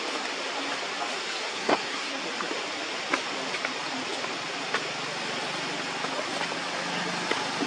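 Steady, even outdoor hiss with a few short, sharp clicks scattered through it.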